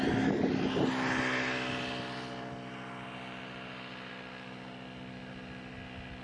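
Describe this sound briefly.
Boeing 747-400F's four jet engines on final approach.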